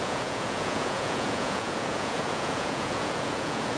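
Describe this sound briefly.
Steady, loud rush of a muddy, rain-swollen river pouring over boulders and a waterfall.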